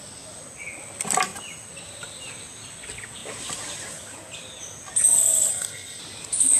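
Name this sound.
bird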